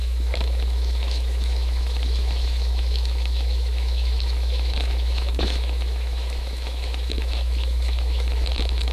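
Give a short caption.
Cyclocross bike tyres rolling over icy, stony gravel and dirt, with a crackle of small stones and scattered rattles and knocks from the bike. Under it runs a steady low rumble from wind and vibration at the bike-mounted camera.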